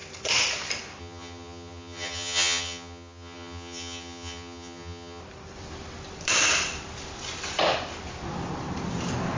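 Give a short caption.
Bonsai scissors snipping through Japanese maple twigs.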